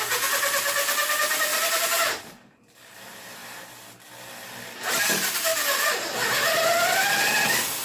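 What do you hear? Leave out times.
Corded electric drill running in two bursts as the bit is passed through misaligned rear shock mounting holes in a motorcycle frame to bring them into line.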